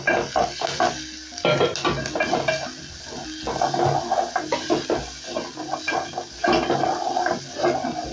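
Wooden spoon stirring and scraping chopped onion with garlic and ginger paste around the bottom of a metal pot, in repeated strokes over the sizzle of the onions frying in oil. This is the sauté stage before the garlic and ginger turn fragrant.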